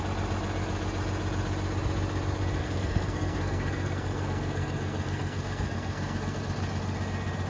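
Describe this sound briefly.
Cummins ISB six-cylinder turbo-diesel of an International 4300 dump truck idling steadily, a low even hum.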